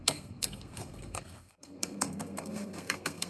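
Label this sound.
fork on plate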